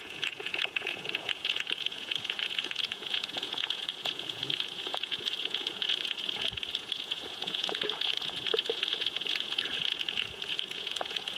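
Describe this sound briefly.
Underwater reef ambience recorded by a submerged camera: a dense, steady crackle of fine clicks with a hiss.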